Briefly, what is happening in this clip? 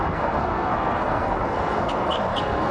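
Steady motorway traffic noise: the continuous tyre roar and engine rumble of cars and lorries passing on a busy dual carriageway.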